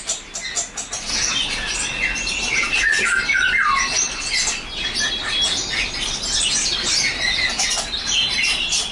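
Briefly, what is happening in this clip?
Eurasian bullfinch calling.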